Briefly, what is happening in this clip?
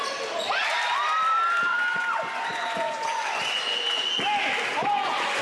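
Basketball shoes squeaking on a hardwood gym floor in many short chirps as players cut and run, with a basketball bouncing.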